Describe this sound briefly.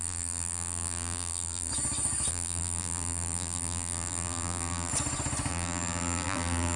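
Motorcycle engine running as the bike rides along.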